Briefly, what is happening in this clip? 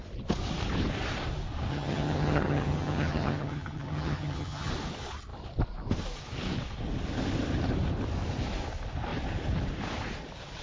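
Wind buffeting the microphone of a body-mounted action camera during a fast downhill ride on snow, mixed with the hiss of sliding over packed snow. It drops out briefly a few times, with a couple of sharp knocks.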